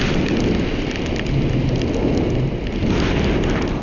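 Wind buffeting the microphone during a paraglider flight: a loud, gusty low rumble.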